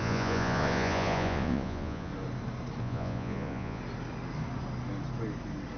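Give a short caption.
Vehicles moving close by.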